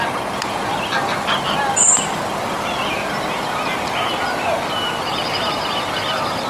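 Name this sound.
siren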